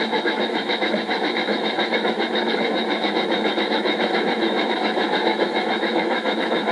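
A small motor running steadily with a fast, even mechanical ticking.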